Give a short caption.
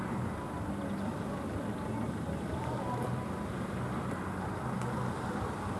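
Car engine idling steadily in front of a lowered level-crossing barrier.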